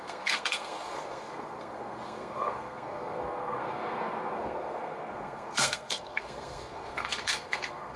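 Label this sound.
air rifle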